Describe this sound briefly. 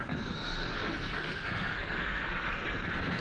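Scale RC 4x4 crawler driving over loose dirt and rocks: its electric motor and gearbox whine, rising and falling with the throttle, while the tyres crunch and click over gravel.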